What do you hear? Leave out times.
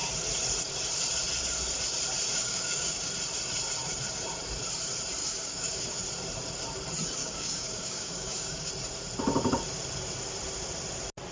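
Chopped onion sizzling in hot oil in an aluminium pressure cooker.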